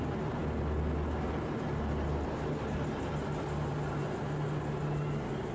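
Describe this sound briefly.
V/Line VLocity diesel railcar set running into the platform and drawing to a stop, its diesel engines loud and steady. A run of short rising squeaks comes as it slows.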